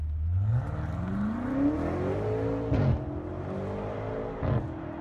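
Hyundai SUV with a quad-tip exhaust accelerating away under hard throttle, its engine note climbing in pitch, dropping at a gear change about three seconds in, then climbing again before another shift near the end.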